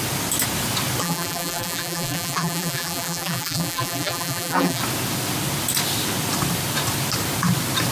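Sparse, faint clicks of a computer mouse and keyboard, about half a dozen spread a second or more apart, over a low steady background hum.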